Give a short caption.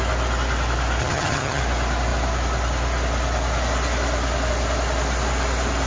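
John Deere 9650STS combine's diesel engine idling steadily, heard close up beside the machine.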